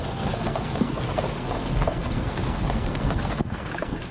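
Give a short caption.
Hailstorm: hailstones ticking sharply and unevenly against window glass.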